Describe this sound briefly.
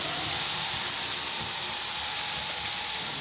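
Bosch Unlimited Serie 6 cordless stick vacuum running on its low suction setting: a steady motor whine and rushing airflow hiss. Its motorised brush head is pushed back and forth over ceramic floor tiles, picking up scattered seeds and grit.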